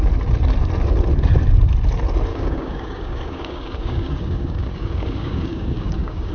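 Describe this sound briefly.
Orbea Alma mountain bike ridden over a very rocky trail: tyres crunching and knocking over rocks and the bike rattling, with wind rumbling on the camera microphone.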